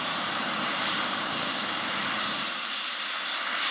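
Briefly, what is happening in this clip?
Case IH 9230 Axial-Flow combine running steadily while cutting wheat with its draper header, a loud, even machine noise.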